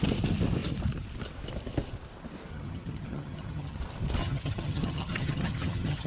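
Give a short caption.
Wind buffeting a chest-mounted microphone over the rumble and rattle of a mountain bike riding fast down a rough trail, with uneven thuds as it hits bumps.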